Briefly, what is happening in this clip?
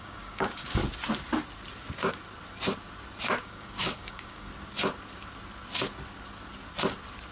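Kitchen knife dicing carrot into small cubes on a cutting board.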